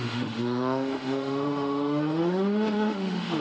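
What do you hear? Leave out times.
Citroen C2 rally car's four-cylinder engine driven hard, its pitch climbing as it revs out and dropping back again and again through gear changes and lifts.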